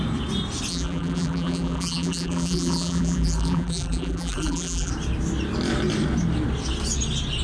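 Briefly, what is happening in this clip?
Domestic pigeons cooing in a cage, several low gliding coos spread through, over a continuous busy chirping of small birds.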